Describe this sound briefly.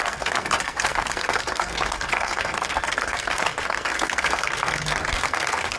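Audience applauding.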